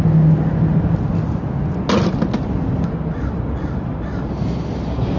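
A single short, loud bird call about one and a half seconds in, with fainter calls near the end, over a steady background hiss.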